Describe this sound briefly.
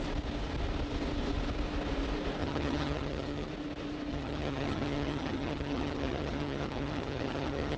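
Steady launch-pad ambience of a fuelled Falcon 9 venting liquid oxygen: an even hiss and low rumble with a constant hum underneath.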